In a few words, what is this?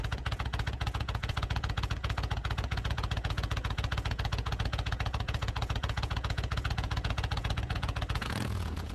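motorcycle exhaust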